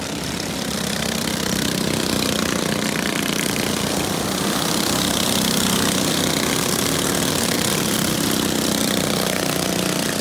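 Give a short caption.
Several junior sprint cars' small engines running together at speed, a steady drone that eases and swells a little as the pack moves around the track.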